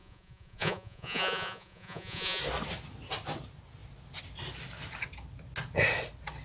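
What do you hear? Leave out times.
Scattered plastic clicks and knocks with some rustling, from prying at a plastic wiring-loom connector with a small screwdriver under an Audi A6's dashboard.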